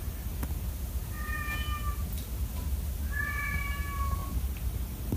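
A cat meowing three times, each meow drawn out for about a second.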